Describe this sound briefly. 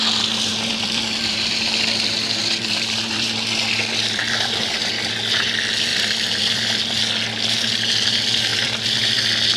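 Water spraying steadily from a hose nozzle and splashing over a dirt bike's wheels and frame as it is rinsed.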